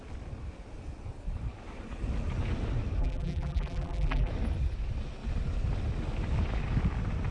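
Wind buffeting the camera microphone while riding a mountain bike downhill, with tyre rumble on the trail and a few light rattles. It gets louder about one and a half seconds in as the speed picks up.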